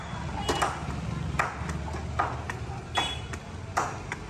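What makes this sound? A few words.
hammer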